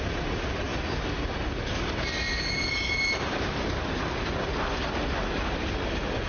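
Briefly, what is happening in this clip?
Freight train of autorack cars rolling past at speed: a steady rumble of steel wheels on rail.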